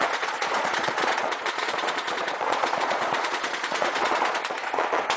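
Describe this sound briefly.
Several paintball markers firing Reball reusable balls in rapid, overlapping strings of shots, echoing around a sports hall.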